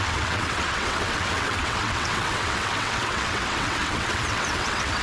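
Shallow river running over rocks and gravel: a steady rushing hiss of water, with a few faint high chirps about four seconds in.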